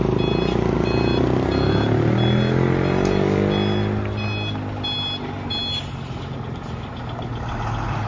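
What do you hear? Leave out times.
Heavy trucks driving past close by on a rough road, their diesel engines rumbling steadily.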